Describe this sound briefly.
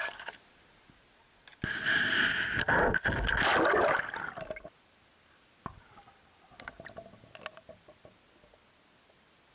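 Handling noise from an action camera in its waterproof housing: scraping and rubbing against grass and reeds in several loud bursts, with water sloshing and gurgling as it goes under.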